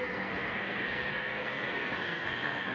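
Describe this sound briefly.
Business-jet turbofan engines running.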